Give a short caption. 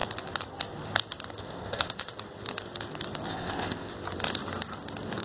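Wood campfire of branches crackling, with many irregular sharp pops and snaps.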